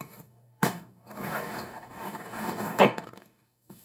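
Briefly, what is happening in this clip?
Gerber Asada folding knife's blade slicing corrugated cardboard: a couple of sharp clicks.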